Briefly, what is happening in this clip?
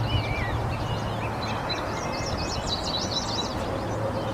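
Wild birds singing and chirping in a dense, overlapping chorus.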